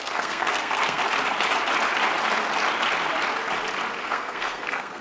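An audience applauding. The clapping starts all at once, holds steady, then dies away near the end.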